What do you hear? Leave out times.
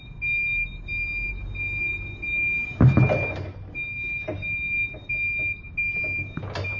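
Small plastic toys cracking and crunching under a forklift's solid rubber tyre.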